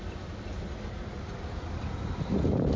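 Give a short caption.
Steady low rumble of a truck driving slowly over a rough gravel road, heard from inside the cab.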